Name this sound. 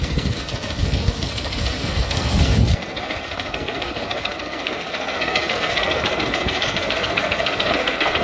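combine harvester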